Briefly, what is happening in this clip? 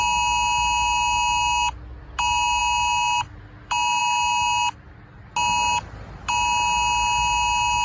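UK national Emergency Alert warning sound.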